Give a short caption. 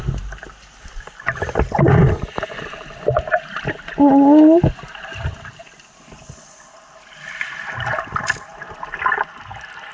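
Underwater noise around a diver.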